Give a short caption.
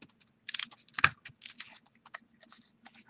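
Paper cut-outs and card stock being handled on a craft mat: irregular light rustling and small clicks and taps.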